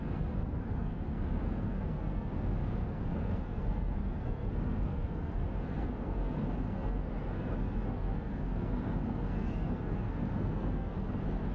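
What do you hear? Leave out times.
Steady road and engine rumble of a car driving through a highway tunnel, heard from inside the car.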